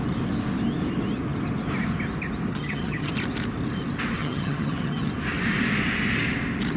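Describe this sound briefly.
Small steam tank locomotive working a short passenger train slowly toward the listener, heard from some way off as a low steady rumble, with birds chirping.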